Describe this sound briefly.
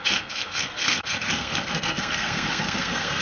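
Wood lathe spinning a large wooden blank while a hand-held turning tool cuts into it, a continuous rough shearing noise as shavings tear off.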